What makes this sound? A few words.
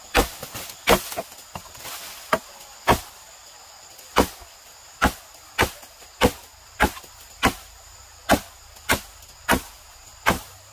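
chopping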